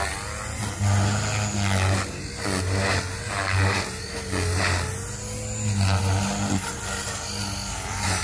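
Gaui X3, a 360-size electric RC helicopter, flying: the chop of the main rotor blades and the motor's whine, swelling and fading and gliding up and down in pitch as it manoeuvres.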